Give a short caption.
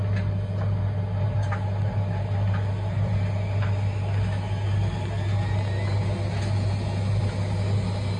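Zanussi IZ front-loading washing machine running a service-mode spin.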